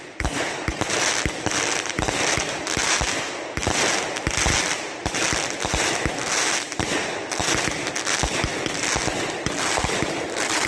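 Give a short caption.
Aerial fireworks launching and bursting in rapid, unbroken succession, with dense crackling from crackle stars between the louder bangs.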